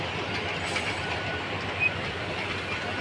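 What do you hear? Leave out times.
Heavy diesel mining machinery, haul dump trucks and a loader working in an open-cast coal pit, running in a steady low rumble.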